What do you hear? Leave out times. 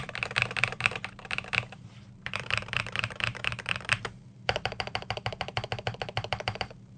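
Custom mechanical keyboard being typed on.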